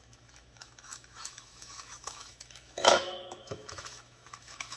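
Thin plastic mailer bag rustling and being snipped with small metal scissors, then about three seconds in a sharp metallic clank that rings briefly as the scissors are put down on the table, followed by more rustling of the bag.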